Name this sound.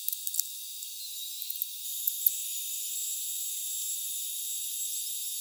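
hair clippers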